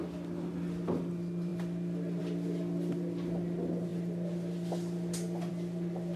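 Steady electrical hum from a stationary 115 series electric train, heard from inside the car, growing louder just after the start and then holding even, with a few faint clicks.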